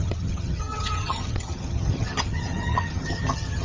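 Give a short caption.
Close-up eating sounds: puri being torn by hand and dipped in dal, with chewing and wet mouth clicks.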